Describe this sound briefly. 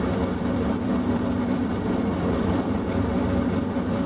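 Plymouth switcher locomotive's engine running at a steady, low drone as the train moves slowly along the track.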